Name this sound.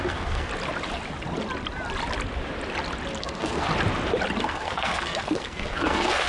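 sea water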